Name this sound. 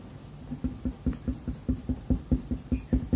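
coloured pencil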